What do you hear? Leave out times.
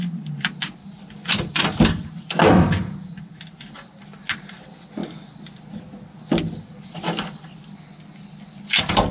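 Hands working through a truck's wiring harness and plastic wire loom: irregular clicks, knocks and short rustles of wires, loom and connectors being moved and pulled.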